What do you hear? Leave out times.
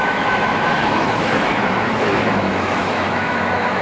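A Chiltern Railways Class 165 diesel multiple unit running on the line, with its diesel engines and wheels on the rails loud and steady.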